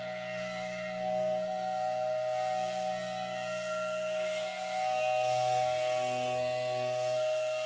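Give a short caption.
Federal Signal Thunderbolt 1000T outdoor warning siren sounding its steady alert: a loud, sustained two-tone chord that neither rises nor falls in pitch, swelling and fading slowly as the rotating horn sweeps past.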